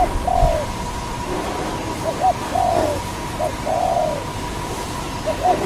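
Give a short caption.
Spotted dove cooing: soft arched coos in repeated phrases of two to four notes, with short pauses between the phrases.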